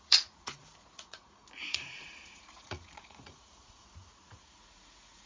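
A few scattered sharp clicks and light taps in a small room, the loudest about half a second in, with a brief hiss around two seconds in.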